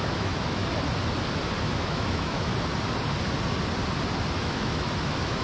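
River water rushing over the rock slides of a natural waterslide, a steady, even hiss.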